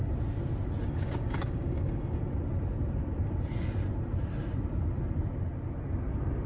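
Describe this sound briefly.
Steady low rumble of a car's cabin, with faint brief rustles and taps now and then as a shoebox and shoes are handled.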